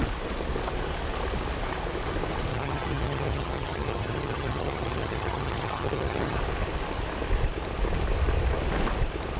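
Steady wind noise buffeting the microphone: a constant low rumble under a hiss, with a couple of brief louder gusts in the second half.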